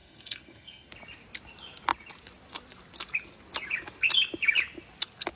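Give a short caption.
Small birds chirping in short bursts of quick high notes, several times, over close chewing and mouth clicks from someone eating meat.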